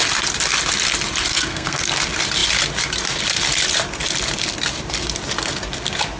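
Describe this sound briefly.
Aluminium foil crinkling and crumpling as hands fold and press it closed into a parcel around the food.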